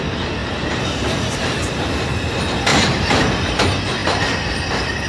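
R142 subway train running along elevated track: a steady rumble, then from about three seconds in the wheels clack over rail joints roughly twice a second.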